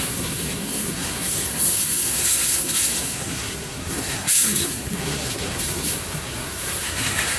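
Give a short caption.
Loaded coal hopper cars of a freight train rolling past close by: a steady rumble of steel wheels on the rails.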